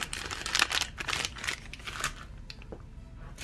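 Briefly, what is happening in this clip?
Clear plastic toy bags crinkling as they are handled and set down.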